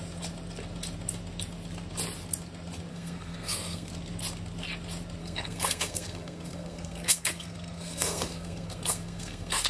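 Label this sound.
eating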